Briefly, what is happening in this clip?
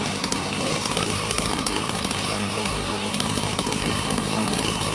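Stihl two-stroke chainsaw being pull-started.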